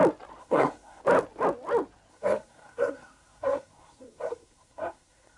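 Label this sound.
dog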